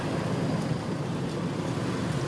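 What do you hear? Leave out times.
Steady low rumble with a constant hiss, a continuous outdoor background noise with no distinct events.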